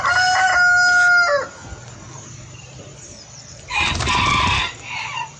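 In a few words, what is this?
rooster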